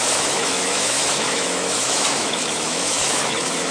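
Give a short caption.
Rolls-Royce Meteor tank engine, an unsupercharged V12, running on open stub exhausts.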